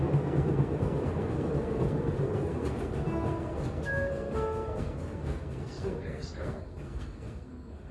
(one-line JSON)
{"title": "Poznan, PST line - line 12", "date": "2014-06-19 15:53:00", "description": "riding downtown on a renovated tram. although the shell has been modernized the frame is a few dozen years old and still makes rattling and rumbling sounds while riding. especially at gaining speed and breaking. pneumatic doors also make interesting creaking sound.", "latitude": "52.43", "longitude": "16.92", "altitude": "88", "timezone": "Europe/Warsaw"}